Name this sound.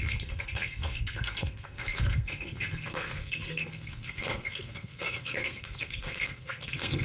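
frying oil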